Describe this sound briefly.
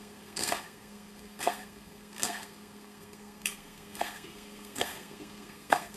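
Knife slicing stacked wood ear mushroom pieces into thin strips.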